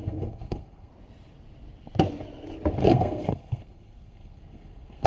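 BMX bike on a concrete skatepark: a knock just after the start, a sharp knock about one and a half seconds in followed by about half a second of clattering rattle, and another loud knock with clatter near the end, from the tyres and frame landing and rolling on the concrete.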